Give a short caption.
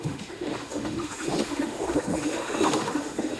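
Water gurgling and sloshing along the hull of a small sailboat under way.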